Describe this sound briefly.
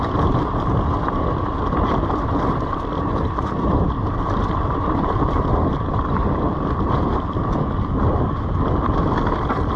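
Orbea Wild FS H25 electric mountain bike ridden over dry leaf-covered dirt singletrack. Its tyres rumble steadily over leaves and dirt, with constant small rattles from the bike, a steady high whine of the pedal-assist motor and some wind on the microphone.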